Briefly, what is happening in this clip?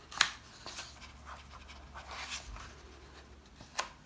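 Pages of a hardcover book being handled and turned by hand.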